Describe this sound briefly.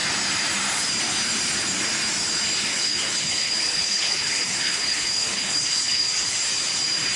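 Alpha Jet trainers taxiing, their twin Larzac turbofan engines giving a steady high-pitched whine over a continuous rush of jet noise.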